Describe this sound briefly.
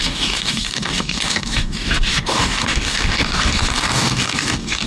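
Clear plastic zip-top bags crinkling and rustling as they are handled.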